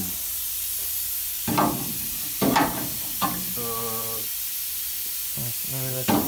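Short steel tube being handled and knocked against a steel frame rail during a test fit: a few sharp clanks around the middle, over a steady hiss.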